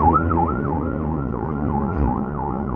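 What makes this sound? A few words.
fire truck siren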